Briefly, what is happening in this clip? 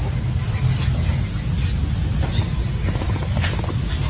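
Soft scattered taps and scuffs of a baby macaque's hands and feet on a plastic tabletop, over a steady low background rumble and a faint high pulsing hiss.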